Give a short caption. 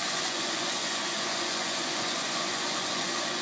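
Iveco Stralis truck's diesel engine idling as it creeps through an automated deluge wash, with water jets spraying steadily against its wheels and underbody.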